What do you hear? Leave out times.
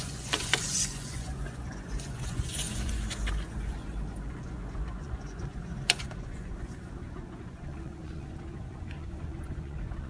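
A BMW's engine running at low speed on a rough dirt track, heard from inside the cabin, with branches and leaves brushing and scraping along the car at times.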